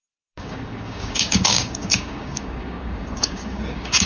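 Large printed paper pattern sheets being handled and smoothed on a table: short paper rustles and crinkles over a low room hum, with louder ones about one and a half seconds in and again near the end. The sound cuts in abruptly about half a second in.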